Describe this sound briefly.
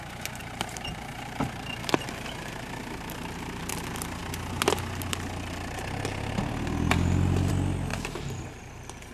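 Off-road 4x4 engines running at low speed while crawling over muddy forest ground.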